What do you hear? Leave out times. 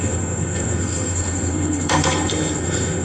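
Steel ladle stirring a thick cooked wheat-and-lentil porridge in an aluminium pressure cooker.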